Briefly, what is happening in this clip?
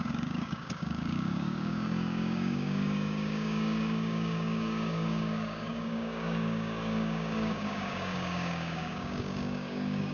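An engine running and revving, its pitch rising and falling several times.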